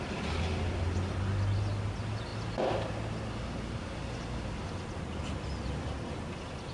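A single sharp click about two and a half seconds in, over a steady low background hum.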